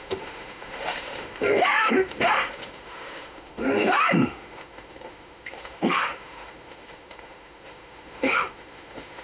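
A person coughing about five times in short separate bursts, the longest and loudest a little before halfway.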